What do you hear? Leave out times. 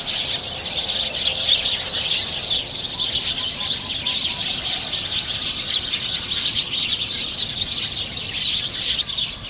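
Countryside ambience: a dense, continuous high chirping chorus of birds and insects that never lets up.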